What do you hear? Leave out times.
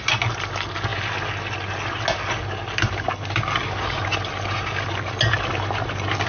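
Goat meat and tomato purée frying with a steady sizzle in an enamelled cast-iron pot while a spoon stirs them, with frequent irregular clicks and scrapes of the spoon against the pot.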